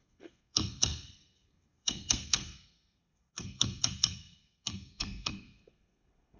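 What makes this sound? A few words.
ratchet wrench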